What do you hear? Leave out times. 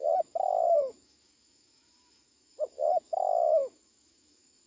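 Spotted dove cooing.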